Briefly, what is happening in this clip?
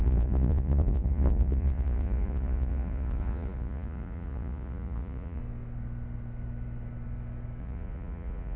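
Trane XL20i heat pump outdoor unit running in cooling on its low stage: a steady hum from its Climatuff reciprocating compressor under the whoosh of the condenser fan.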